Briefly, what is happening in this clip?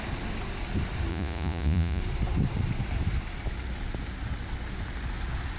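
A car driving through shallow floodwater from a burst water main, its tyres splashing, over steady street noise.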